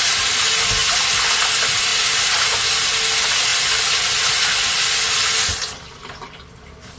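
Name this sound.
faucet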